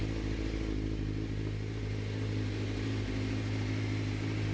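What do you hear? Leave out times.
Freshly rebuilt Suzuki GSX-R600 inline-four engine idling steadily.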